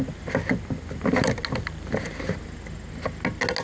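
Yellow plastic pour-spout cap being fitted and twisted onto a red plastic gas can: scattered light plastic clicks and scrapes, then a quick run of sharp clicks a little after three and a half seconds in.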